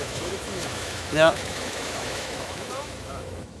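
Steady wash of wind and water around a motorboat lying on the lake, dipping slightly near the end.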